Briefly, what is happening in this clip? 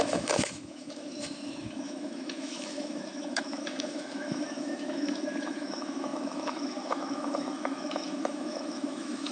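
Steady outdoor insect chirring.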